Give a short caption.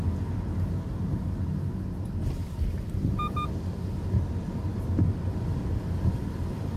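Car driving on a road, heard from inside the cabin: a steady low engine and tyre rumble.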